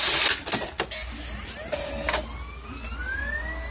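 A DVD being handled and loaded, with a few sharp plastic clicks, then a laptop's optical disc drive spinning up with a smooth rising whine.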